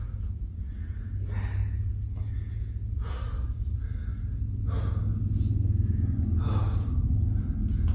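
A man breathing hard and deep, about one breath a second: he is winded from the workout and catching his breath between dumbbell sets. A steady low hum runs underneath.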